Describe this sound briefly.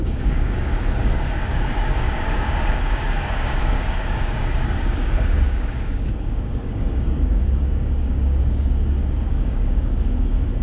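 Road noise inside a moving car: a steady low rumble of tyres and engine.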